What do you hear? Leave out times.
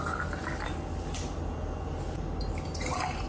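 Ginger lemon water poured from a plastic measuring jug into glass jars, the stream splashing into the liquid.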